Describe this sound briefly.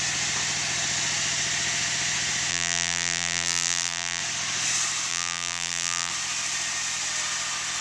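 Engine-driven band sawmill running steadily while a long timber plank is fed through the blade and ripped.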